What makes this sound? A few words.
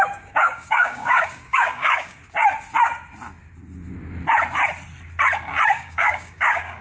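dog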